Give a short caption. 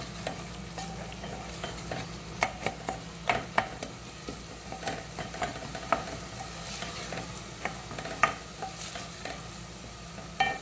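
Wooden spatula stirring and scraping a tomato-and-spice masala frying in an aluminium pot, with irregular knocks against the pot over a steady sizzle.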